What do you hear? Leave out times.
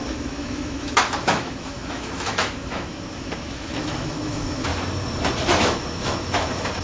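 Bakery kitchen work noise: a steady machine hum with irregular knocks and clatter scattered through it.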